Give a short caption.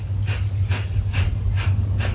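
Breath of fire.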